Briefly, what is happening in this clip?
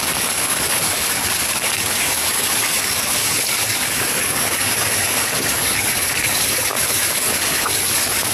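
Steady rain falling, with a few sharp ticks scattered through it.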